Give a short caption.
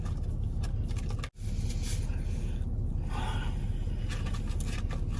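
Fingers picking through a paperboard fry carton: light rustling and scraping over a steady low rumble.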